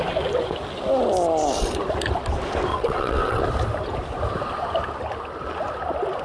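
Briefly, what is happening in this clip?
River water gurgling and lapping against the hull of a drifting boat.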